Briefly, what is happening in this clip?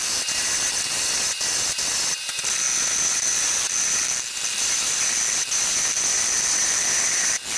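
Wood lathe spinning a maple blank while a gouge cuts into it.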